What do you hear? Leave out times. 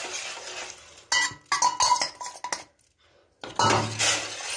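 Metal spoon stirring a thin chilli sauce in a stainless steel pan, scraping and clinking against the metal.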